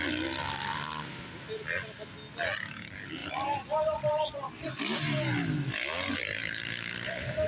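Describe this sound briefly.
Motocross dirt bikes racing round the track and over the jumps, their engines revving over and over, the pitch rising and falling as the riders open and close the throttle.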